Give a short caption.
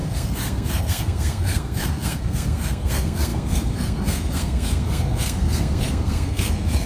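Steam locomotive No. 1271 pulling away.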